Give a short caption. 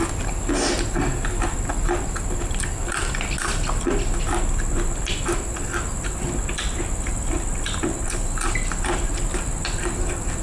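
Close-miked eating: irregular crisp crunches and chewing as crispy peanut rempeyek crackers are bitten and chewed, with a few louder bites along the way.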